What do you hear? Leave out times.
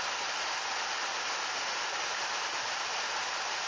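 Small waterfall splashing down a rock face into a pool: steady rushing water.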